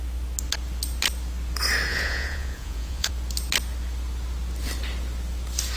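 Computer mouse clicking about four times, sharp single clicks spaced unevenly over a few seconds, over a low steady hum.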